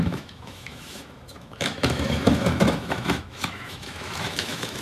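Packaging being handled: irregular rustling of paper and plastic with light knocks and clicks as items are moved about.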